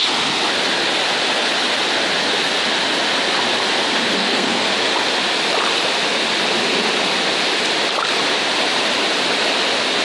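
Shallow stream running with a steady rush of flowing water. Four short, sharper sounds stand out above it, one near the start, two in the middle and one near the end.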